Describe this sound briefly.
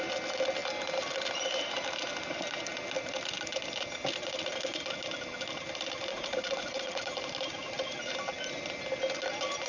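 Cardboard jigsaw puzzle pieces being spread and turned over by hand on a wooden table: faint, rapid light clicks and slides.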